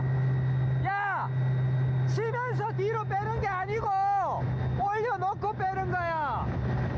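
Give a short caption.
Wakeboard tow boat's engine running steadily at towing speed, a loud constant drone.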